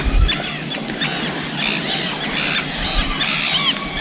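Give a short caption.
Many small birds chirping and calling densely and steadily.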